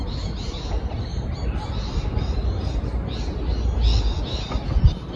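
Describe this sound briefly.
Birds chirping and calling in the trees, many short scattered calls over a faint steady low rumble, with a couple of brief low bumps.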